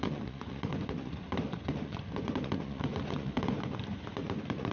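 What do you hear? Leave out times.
Fireworks going off in quick succession.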